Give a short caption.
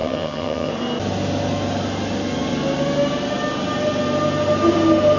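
Electric passenger train pulling out of a station.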